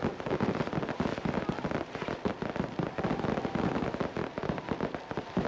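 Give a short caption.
Fireworks display: a dense, irregular run of bangs and crackling from aerial shells and fountains bursting overhead.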